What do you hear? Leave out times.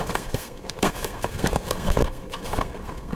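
A cardboard box of dry bow tie pasta being torn open and handled.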